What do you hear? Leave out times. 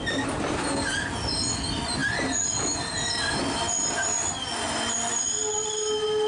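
Passenger train carriages rolling slowly past, wheels clacking over the rail joints.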